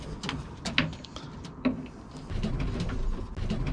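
Racing pigeons cooing low and repeatedly, louder from about halfway in. In the first two seconds there are a few sharp clicks and rattles from the wire front of the nest box being handled.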